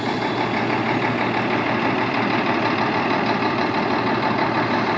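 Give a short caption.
Heavy diesel truck engines running steadily.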